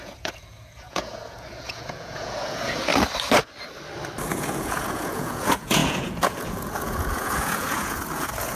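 Skateboard wheels rolling on concrete and asphalt, the rumble louder in the second half. The rolling is broken by sharp clacks of the board: a loud pair just before halfway and three more in quick succession about two-thirds through.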